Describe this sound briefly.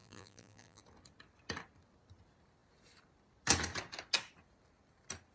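Thin wooden strips clicking and tapping as they are picked up and set down on a desk top.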